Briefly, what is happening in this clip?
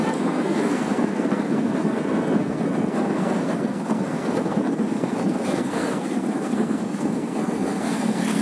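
Steady rush of wind and road noise on a phone's microphone from a moving motorcycle, with a few brief louder gusts.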